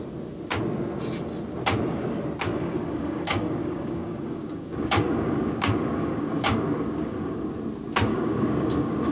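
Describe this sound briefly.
Raku kiln fire burning under a forced draught from hand-worked bellows.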